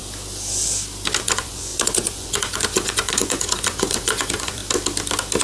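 Fast typing on a keyboard with round typewriter-style keycaps: a rapid run of key clacks that starts about a second in, with a brief pause about four and a half seconds in.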